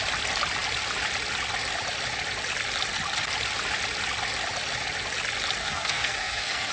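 Water running steadily over rocks in a small garden stream cascade, an even rushing with no breaks.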